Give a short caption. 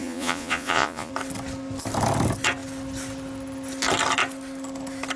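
Irregular sharp metal clicks and two longer scraping bursts from a ratchet and stud extractor working exhaust manifold studs out of an Austin A-Series cylinder head, over a steady hum.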